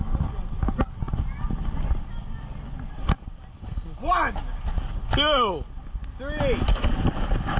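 Wind buffeting a GoPro microphone by a river. There are two sharp knocks in the first few seconds, and several short calls from people's voices from the middle of the stretch onward.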